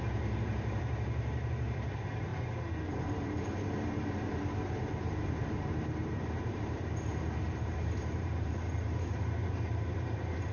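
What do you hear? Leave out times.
Inside a 1998 Ikarus 280.33O articulated diesel bus on the move: steady engine drone and body rattle.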